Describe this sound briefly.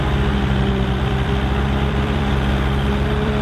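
Tractor engines running steadily under load as a Ford 5000 drives a one-row Pöttinger forage harvester chopping corn, with a BM Volvo tractor running alongside pulling the silage trailer.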